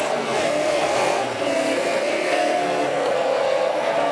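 Two drag-racing pickup trucks' engines at full throttle, loud and unbroken, as the trucks accelerate side by side down the drag strip.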